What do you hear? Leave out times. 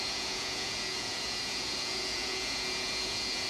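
Boeing 757-300's twin turbofan engines running at taxi power as the airliner rolls up to the stand.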